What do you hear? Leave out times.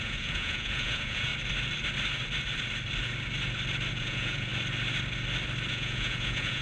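Indian Scout V-twin motorcycle cruising at steady highway speed: the engine's steady low drone under heavy wind rush on the microphone.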